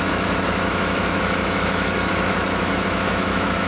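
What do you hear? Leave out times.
Compressed air hissing hard from an air blow gun being used on a truck wheel, over a steady engine running.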